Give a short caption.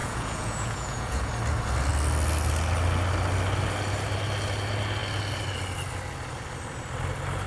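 Zetor diesel tractor engine labouring under load as it pulls a heavily loaded tandem trailer.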